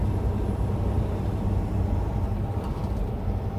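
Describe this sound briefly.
Steady drone of a semi truck's diesel engine and tyre noise, heard inside the cab while cruising at highway speed.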